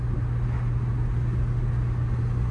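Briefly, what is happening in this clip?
Steady low drone of a Mk7 Golf GTI's turbocharged four-cylinder engine and road noise, heard from inside the cabin while driving.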